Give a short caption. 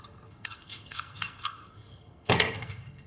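Metal blade scraping solder mask off a circuit board's copper pads in quick short strokes, exposing bare copper.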